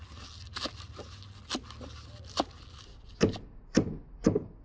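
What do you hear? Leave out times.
Kitchen axe chopping green leaves on a wooden chopping block.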